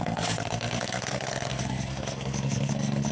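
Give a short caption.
Rally car engine running hard as the car slides off the road onto the grass, with a run of rapid clicks and rattles.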